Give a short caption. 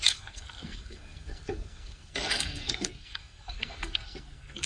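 Choppy lake water lapping and splashing against a boat's hull, over a steady low wind rumble. Scattered clicks and knocks of gear being handled on the deck run through it.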